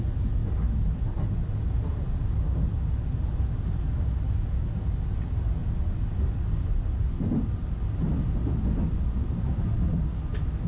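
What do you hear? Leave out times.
Steady low rumble of an E261 series electric express train running along the line, heard from inside the passenger car, with a few light knocks here and there from the wheels and track.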